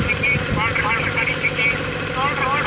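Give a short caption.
A recorded phone call played back through a Vivo Y91i smartphone's loudspeaker.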